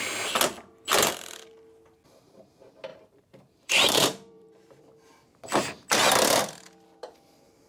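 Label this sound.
power drill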